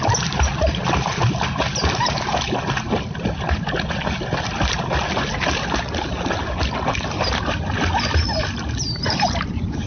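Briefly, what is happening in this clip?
Dogs swimming in a lake: water splashing and lapping around their paddling, with a dog's short high whines now and then.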